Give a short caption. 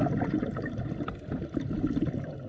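Scuba diver breathing through a regulator underwater.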